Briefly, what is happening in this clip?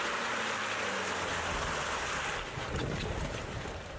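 GMC Sierra AT4's Duramax turbo-diesel engine revving up and down as the pickup drives through a muddy water puddle, with two long bouts of water splashing and spraying from the tyres.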